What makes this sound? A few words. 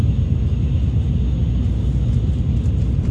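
train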